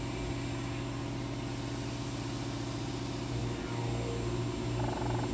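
A steady, loud, machine-like drone with a strong low hum and several steady tones above it.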